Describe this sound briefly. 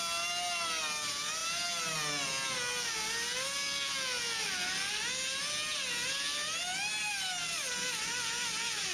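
Air-powered angle grinder with a 4.5-inch, 24-grit disc grinding rusted sheet steel on a truck's rocker panel. It makes a steady high whine whose pitch wavers up and down as the disc is pressed into the metal and eased off. The rust is being ground out to bare metal ready for welding.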